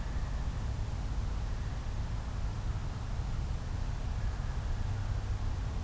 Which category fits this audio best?
Soundscapes > Nature